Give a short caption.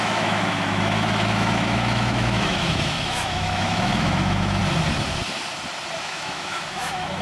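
Heavy dump truck's diesel engine running under load while its hydraulic bed tips up and the sand load slides out.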